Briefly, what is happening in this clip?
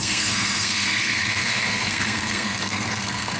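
Luncheon meat slices sizzling in a nonstick frying pan, with a wooden spatula scraping as they are turned.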